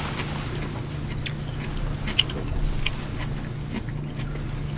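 People eating: chewing, with a few short light clicks and rustles from chopsticks, lettuce wraps and plastic food containers.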